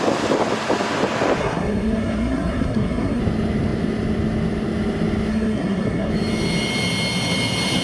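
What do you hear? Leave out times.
Jet aircraft engines running with a steady high whine over a broad rush. The sound shifts at several cuts.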